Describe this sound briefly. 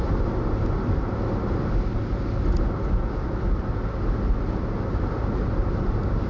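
Car driving at motorway speed: steady tyre and road noise with a low engine hum.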